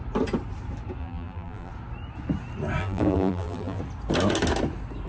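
Hard plastic knocks and rattles of a Kobalt 40 V lithium-ion battery pack being pushed and turned in the mower's plastic battery compartment, first the wrong way round, with a burst of rattling about four seconds in and a single sharp click near the end as it latches.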